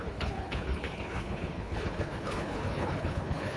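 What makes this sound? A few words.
machinery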